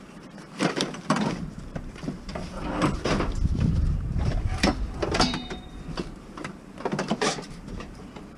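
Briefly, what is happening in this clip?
Irregular knocks, clicks and clatters of hard objects being handled and moved.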